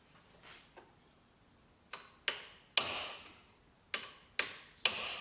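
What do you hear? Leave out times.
Hammer strikes on a metal spanner wrench that is pinned into the aluminum head gland of a skid-steer lift cylinder, each blow sharp and ringing, meant to shock the gland loose from the steel cylinder body.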